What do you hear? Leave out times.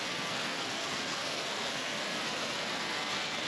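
Steady rush of the Maligne River's fast-flowing water pouring through a narrow canyon in cascades and falls.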